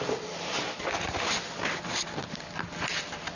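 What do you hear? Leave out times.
Handling noise as the camera is picked up and moved.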